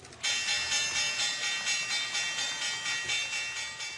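Channel intro sound: a sustained, bright, many-toned chord that pulses about four times a second and fades away near the end.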